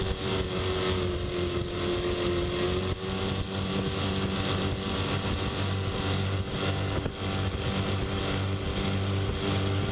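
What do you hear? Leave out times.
Racing powerboat's engine running hard at speed, with wind and water rushing over the hull.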